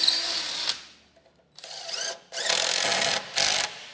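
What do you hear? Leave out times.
DeWalt 20V Max cordless impact driver driving Tapcon concrete screws through a treated 2x4 into a concrete column base. It runs in several separate bursts.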